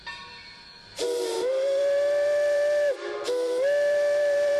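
Steam locomotive whistle sounding two long blasts, each a chord of several tones that slides up slightly as it opens and then holds steady. Two long blasts is the railroad signal to release brakes and proceed.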